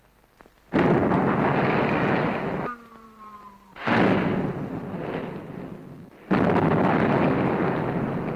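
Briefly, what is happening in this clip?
Artillery shell explosions.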